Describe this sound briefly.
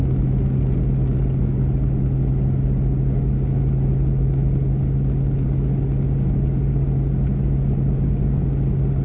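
Car cruising at a steady highway speed: a steady low hum over constant road and tyre rumble, with no change in pitch.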